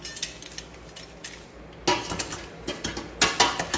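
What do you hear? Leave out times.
Short clusters of clinks and knocks from a glass baking dish and ceramic bowls on a kitchen counter, as sliced vegetables are laid into the dish. The clinks come in three bursts.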